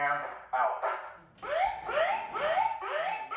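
Handheld megaphone blaring: a rough, pitched burst in the first second or so, then a fast repeating rising whoop like a siren, about three a second, until near the end.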